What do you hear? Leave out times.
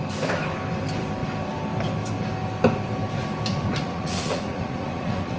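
Busy café counter ambience: a steady low rumble of the espresso machine and other equipment, with scattered clinks and knocks of cups and metal jugs.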